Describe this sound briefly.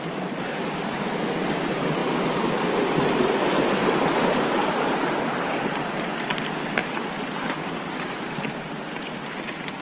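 Wind rushing over the microphone of a camera on a mountain bike moving at speed, with the tyres rolling over a dirt and gravel trail and occasional small clicks.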